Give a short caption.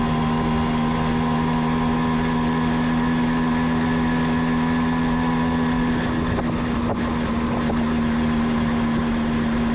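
1989 Kawasaki B1's two-stroke engine running at a steady cruising speed on the move, with wind and road noise underneath.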